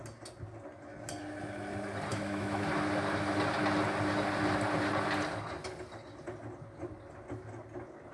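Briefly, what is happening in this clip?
Hotpoint WF250 front-loading washing machine tumbling its wet load in the rinse, with the motor humming and water sloshing in the drum.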